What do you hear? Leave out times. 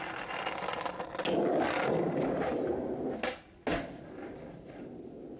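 Skateboard wheels rolling on an asphalt driveway in repeated runs that swell and fade, broken by sharp clacks of the board striking the pavement and the wooden box as tricks are tried.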